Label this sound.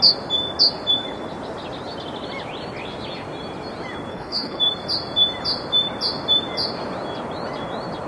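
bird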